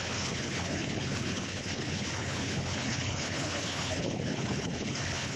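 Heavy rain and floodwater rushing past a vehicle in a flooded street: a loud, steady wash of noise.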